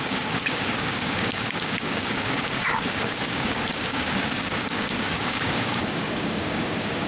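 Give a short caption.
Steady rain falling, full of small drips and patters.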